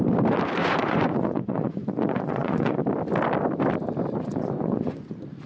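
Wind buffeting the phone's microphone in loud, uneven gusts, with a brief lull shortly after the start and easing off near the end.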